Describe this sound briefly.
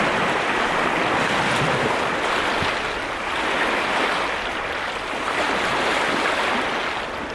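Surf on a lake shore.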